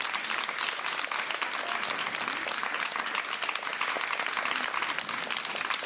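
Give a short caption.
Audience applauding: a dense clapping that breaks out suddenly and keeps up steadily.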